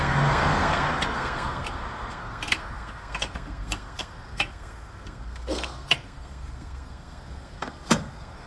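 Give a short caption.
Scattered metallic clicks and taps of a wrench and hands working the brake line fittings on a master cylinder, over a low steady hum.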